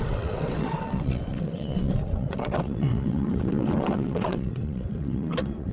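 Steady low rumble of wind on the microphone, with a few sharp clicks and knocks as the 1/10 RC monster truck's plastic body shell is gripped and pulled off its chassis.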